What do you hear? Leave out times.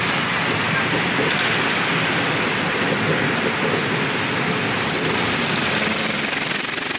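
Steady engine and road noise of a truck driving through city traffic, heard from the open back.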